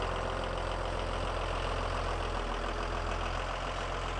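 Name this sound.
bus engine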